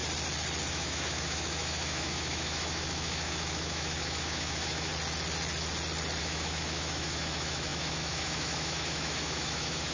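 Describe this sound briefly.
DTH drilling rig running loud and steady, its engine at about 1,600 rpm under a dense hiss of air drilling.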